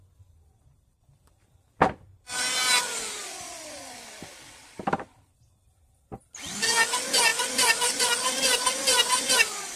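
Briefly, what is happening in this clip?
Handheld electric power tool cutting into curved teak pieces. Its motor runs briefly and winds down.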